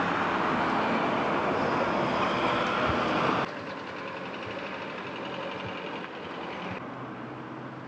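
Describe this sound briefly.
Outdoor street ambience.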